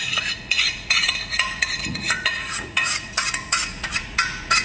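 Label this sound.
sieve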